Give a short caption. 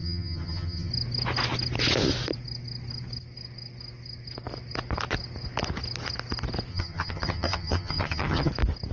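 Crickets chirping in a steady, fast pulsing trill over a low, steady hum.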